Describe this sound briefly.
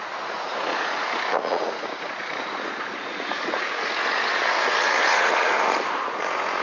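Road and wind noise from a car driving along a city street: a steady rushing noise that swells somewhat later on, with a few brief clicks.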